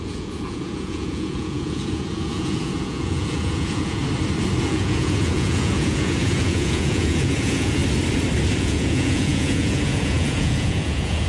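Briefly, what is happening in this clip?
Passenger coaches rolling past at speed.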